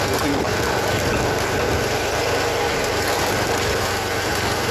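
Motorcycle riding at a steady pace along a gravel dirt road: a low, even engine hum with tyre and road noise.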